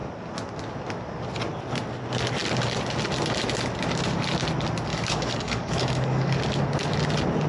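Paper packaging rustling and crinkling as it is handled, a quick run of crackles that thickens about two seconds in and stops shortly before the end. A low steady hum comes in about six seconds in.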